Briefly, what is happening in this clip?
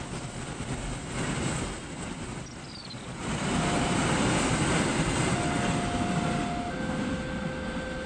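Container freight train's wagons rumbling and clattering along the rails, fading as the train draws away.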